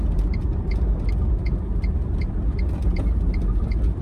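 Road and tyre noise with a low rumble inside the cabin of an electric Tesla Roadster coasting in a straight line, with no motor drive or regen. A small, steady ticking runs through it at about three ticks a second.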